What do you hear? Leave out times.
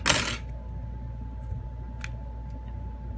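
Scattered clicks, snaps and taps of a Samsung Galaxy A21s's plastic housing parts being handled and pried apart.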